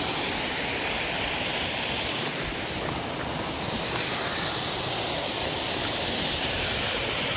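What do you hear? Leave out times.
Small waterfall cascading over rocks into a river: a steady rush of water.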